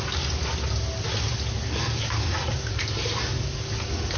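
Hands squishing and mixing chicken in a thick yogurt-and-spice marinade in a metal pot: a run of irregular wet squelches.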